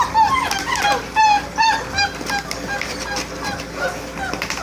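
Great Dane puppies, about four weeks old, whimpering and squeaking in many short high calls that come thickest in the first two seconds and thin out after, with a few sharp clicks among them.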